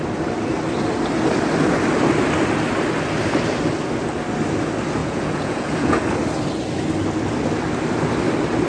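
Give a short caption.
Sea waves washing against a rocky shore, swelling and easing, with wind buffeting the microphone.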